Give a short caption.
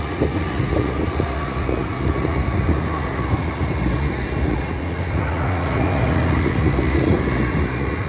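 Jet airliner engines running at low power, a steady turbine whine that drifts slowly in pitch over a low rumble.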